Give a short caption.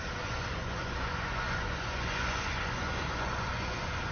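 Steady outdoor machinery-like background noise.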